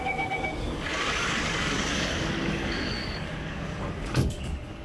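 Door-closing sequence on a Kawasaki-Sifang C151B MRT train and its platform screen doors. A steady warning tone stops about half a second in. Then a rush of noise lasts a couple of seconds as the doors slide shut, and a single sharp knock comes near the end.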